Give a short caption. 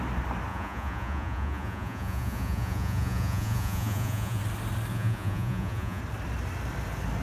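Street traffic: cars passing on the road.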